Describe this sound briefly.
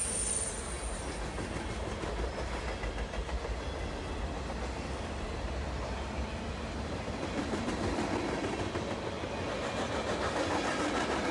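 CSX Q404 freight train passing close by.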